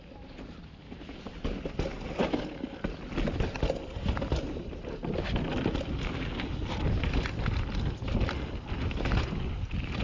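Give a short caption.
2020 Norco Sight full-suspension mountain bike riding down a dirt forest trail: tyres rolling over dirt and roots, with the bike knocking and rattling over bumps and wind buffeting the microphone.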